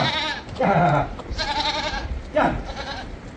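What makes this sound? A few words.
goat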